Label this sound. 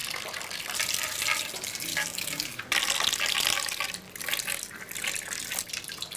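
water pouring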